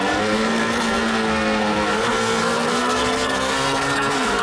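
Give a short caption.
Motorcycle engine heard from on the bike.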